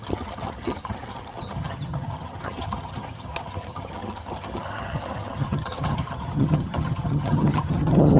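Horse's hoofbeats on a sandy dirt track, heard from the cart it is pulling. A low rushing noise, wind on the microphone, builds up and grows much louder over the last few seconds.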